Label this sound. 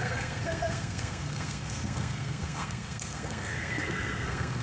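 horse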